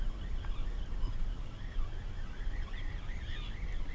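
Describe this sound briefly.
Seabirds calling over the water in repeated runs of short rising-and-falling notes, coming in several bouts, over a steady low rumble of wind and water.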